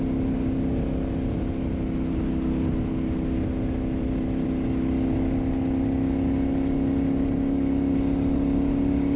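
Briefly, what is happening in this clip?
Adventure motorcycle engine running under way.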